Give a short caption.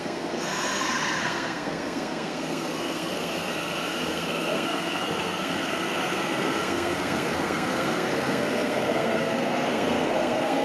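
Nagoya subway Tsurumai Line train running on the line, its motors whining and rising steadily in pitch as it accelerates over wheel and track rumble.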